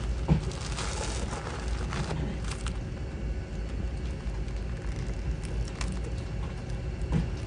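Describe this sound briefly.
A shrink-wrapped CD case and its packaging being handled: scattered small clicks and crinkles.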